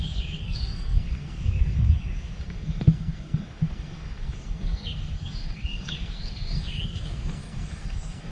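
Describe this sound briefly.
Several songbirds singing and chirping in short rising and falling notes.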